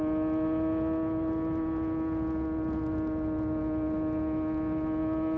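Kawasaki Ninja sportbike engine running steadily at high revs at highway speed, its pitch creeping slightly upward as the bike gradually gains speed, over a low rush of wind.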